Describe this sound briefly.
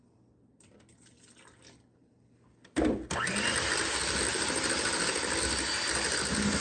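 Electric hand mixer running, its beaters creaming boiled potatoes in a metal saucepan.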